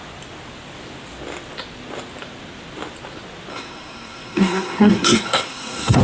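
Eating sounds: a spoon on a plate and chewing on a mouthful of rice. Faint at first, then a cluster of louder clicks and mouth sounds over the last two seconds or so.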